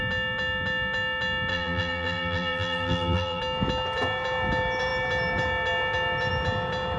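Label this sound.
crossing bell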